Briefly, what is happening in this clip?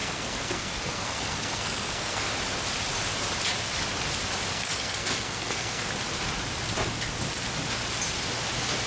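Heavy rain pouring steadily onto a concrete driveway, puddles and the street, a dense even hiss of rain with splashing.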